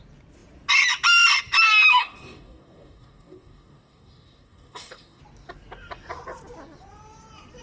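Barbu d'Anvers bantam rooster crowing once about half a second in, a short high-pitched crow in three linked parts. Afterwards a few light taps and a soft cluck near the end.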